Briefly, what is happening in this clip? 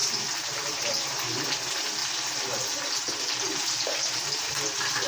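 Pork and potato chunks in caldereta sauce sizzling and bubbling in a wok over the heat, a steady crackle as the sauce cooks down.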